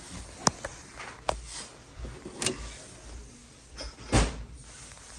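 A few irregular knocks and clicks as an antique wooden steeple clock's case is handled and its door opened to check whether the clock works, with one heavier knock near the end.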